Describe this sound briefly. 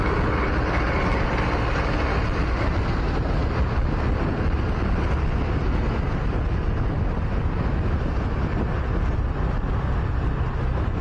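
Motorcycle riding through city traffic.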